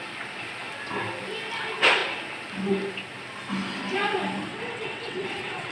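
Wire slotted spoon and spatula scraping through fried onions in a nonstick wok, with one sharp metal clink against the pan about one and a half seconds in. The hot oil sizzles faintly underneath. Faint voices are heard in the background.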